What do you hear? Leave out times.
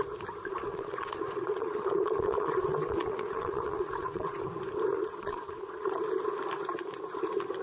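Underwater sound picked up by a snorkeller's camera: a steady, muffled water noise with scattered sharp clicks.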